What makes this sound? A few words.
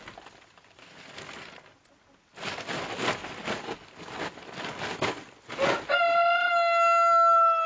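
rooster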